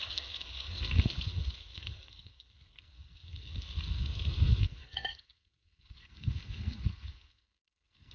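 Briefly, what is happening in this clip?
Battered squash blossoms frying in hot oil in a skillet.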